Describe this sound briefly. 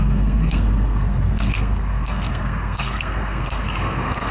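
Chopsticks stirring cut raw long beans in a stainless steel bowl.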